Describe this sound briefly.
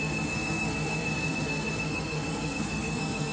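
Candy front-loading washing machine spinning, its drum motor whining steadily.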